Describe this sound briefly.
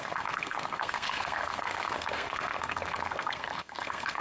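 Turmeric-yellow cooking water being poured off boiled cassava from a tilted clay pot, through the gap under its clay lid, and splashing into a clay bowl.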